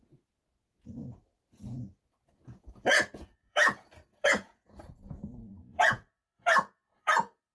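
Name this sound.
dog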